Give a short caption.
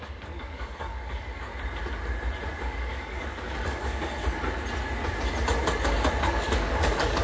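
Peppercorn A2 three-cylinder steam locomotive 60532 'Blue Peter' approaching and passing close by with a passenger train.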